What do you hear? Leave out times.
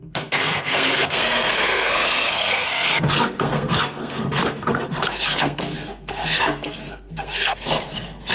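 Hand carving gouge cutting into white oak.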